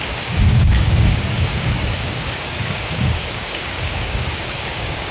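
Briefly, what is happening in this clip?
Heavy rain falling steadily on trees and fields, a constant even hiss.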